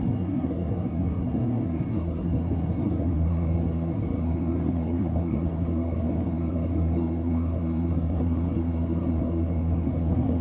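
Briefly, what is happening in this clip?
Cabin noise of a Boeing 737-800 climbing out after takeoff, heard from a window seat beside the wing: the steady low rumble of its CFM56-7B turbofan engines and airflow, with a few faint steady hums over it.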